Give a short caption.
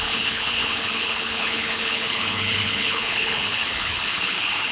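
Servo-driven hydraulic powder compacting press running: a steady hiss and high whine, with a lower hum that comes and goes as the press cycles.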